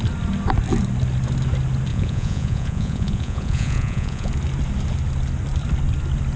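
Outboard motor running at a steady low idle, a constant low hum, over low rumbling wind on the microphone. A short click comes about a second in.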